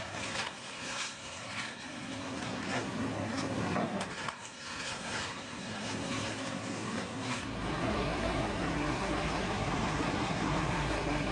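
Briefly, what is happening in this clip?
Demolition excavator's diesel engine running while its bucket tears into a brick building, with repeated crashes and cracking of falling brick and splintering timber.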